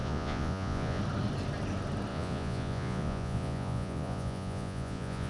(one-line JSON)
{"title": "Buitenhof, Den Haag, Nederland - Buitenhof on Easter day.", "date": "2015-04-05 15:10:00", "latitude": "52.08", "longitude": "4.31", "timezone": "Europe/Amsterdam"}